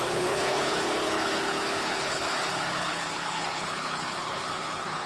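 Oshkosh M1070 heavy truck's diesel engine running hard under load as it drags a truck-pull sled, with a slight change in pitch early on and then a steady drone.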